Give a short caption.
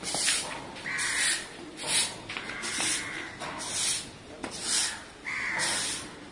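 Short-handled grass broom sweeping a concrete yard.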